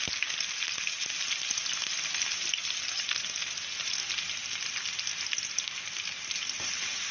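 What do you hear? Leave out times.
Sliced onions sizzling in hot oil with mustard and fenugreek seeds in a kadai: a steady frying hiss with a few faint clicks.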